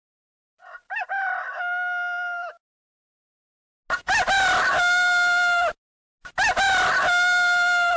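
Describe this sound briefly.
A rooster crowing over and over: two quieter crows.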